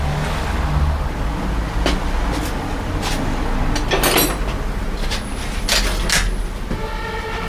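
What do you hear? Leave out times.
Workshop handling noises: scattered clicks and knocks of tools and parts as a bicycle's rear wheel is worked on, over a steady low hum.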